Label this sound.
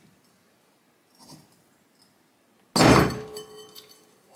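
cordless drill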